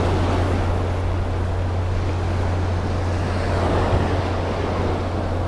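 Small waves breaking and washing up a sandy beach in a steady rush of surf, with a low wind rumble on the microphone.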